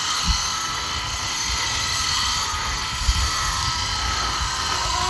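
Small electric RC helicopter hovering a short way off: its motor and rotors give a steady, high, faint whine. Wind rumbles on the microphone underneath.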